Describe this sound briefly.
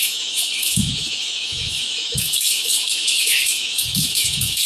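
Block of cheese rubbed against a handheld stainless-steel grater.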